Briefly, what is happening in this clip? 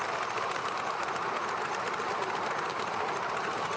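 7¼-inch gauge Black 5 model steam locomotive running with its train, heard from on board: a steady, even rushing noise of the engine working and wheels on the rails, without distinct exhaust beats.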